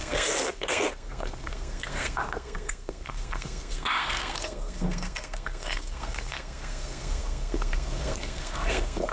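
Close-miked eating sounds: chewing and slurping soft beef bone marrow, with wet mouth clicks and three louder slurps, one just after the start, one about four seconds in and one near the end.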